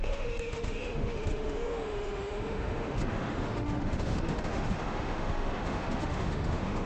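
FPV quadcopter's motors and propellers whining, the pitch wavering up and down with throttle, under loud wind rush on the onboard microphone. The motor tone fades about three seconds in, and the wind noise takes over as the drone dives.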